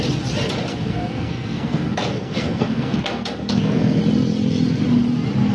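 A motor running with a steady low drone. A few sharp clicks come about two to three seconds in, and then the drone gets louder, with a steady hum.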